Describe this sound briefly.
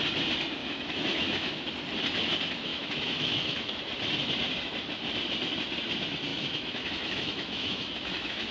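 The cars of a mixed freight train rolling past.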